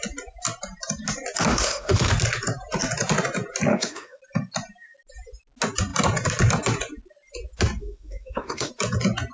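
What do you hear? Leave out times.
Typing on a computer keyboard in several quick bursts with short pauses between them, as user names and passwords are keyed into setup fields.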